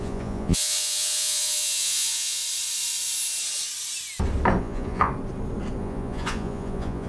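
Ryobi MTR-42 trim router running, a loud hissy sound with almost no low end that starts about a second in and cuts off abruptly about three and a half seconds later. After it come a few light wooden knocks as a test piece is pushed into the freshly routed groove.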